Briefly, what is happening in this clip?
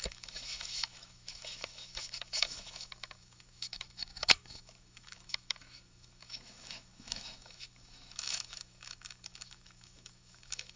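Close handling noise.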